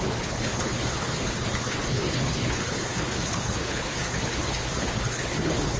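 Water falling onto a koi pond's surface: a steady hiss of splashing water with a few faint drips.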